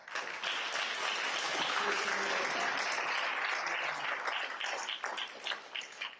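A congregation applauding: a burst of dense clapping that holds for a few seconds, then thins into scattered single claps and dies away near the end.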